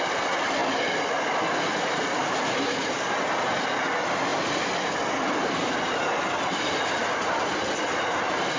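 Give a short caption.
Freight train wagons rolling steadily past: steel wheels running on the rails with a continuous loud rumble and clatter, with a faint high wheel squeal over it.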